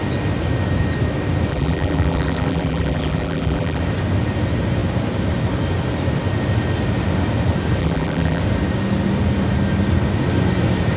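Steady outdoor rushing noise with a low rumble underneath, even in level and with no single event standing out: the ambience of a wide, flowing city river with traffic around it.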